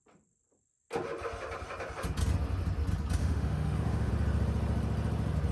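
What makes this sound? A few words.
lawn mower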